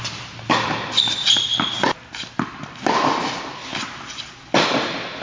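Tennis rally on an indoor hard court: a ball struck by rackets and bouncing, several sharp pops that echo in the hall. A short, high shoe squeak on the court comes about half a second in.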